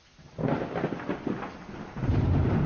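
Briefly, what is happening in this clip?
Thunder over a faint rain hiss.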